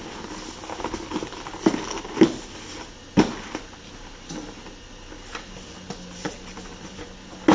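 Paperboard box lid slid down over a carton base and pressed shut: soft scraping and rustling of cardboard with a few light knocks, and one sharper cardboard knock near the end.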